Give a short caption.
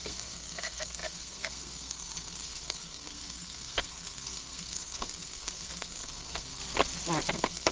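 Meatballs browning in hot grease in a skillet.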